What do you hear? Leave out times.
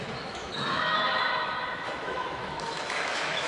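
Women's voices calling out.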